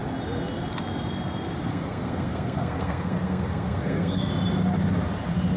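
Outdoor background noise: a steady low rumble with faint murmuring voices and an occasional sharp click.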